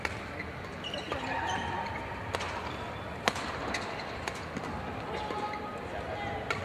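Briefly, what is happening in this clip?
Badminton play: a few sharp, irregular knocks of rackets striking the shuttlecock and brief shoe squeaks on the court mat, over the murmur of indistinct voices in the hall.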